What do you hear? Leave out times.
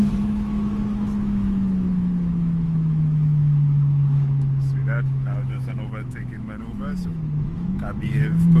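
Lexus IS200's 1G-FE straight-six heard from inside the cabin while being driven, running on a standalone Speeduino ECU. The engine note climbs and falls several times as the car accelerates and eases off, with two main pulls.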